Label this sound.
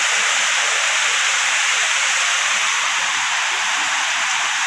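ambient noise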